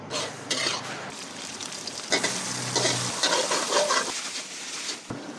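Pad thai noodles stir-frying in a hot wok: a steady sizzle, with the metal ladle and spatula scraping and clinking against the wok. The sizzle stops about a second before the end.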